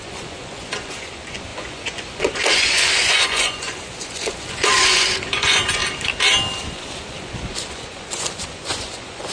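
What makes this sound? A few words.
power tools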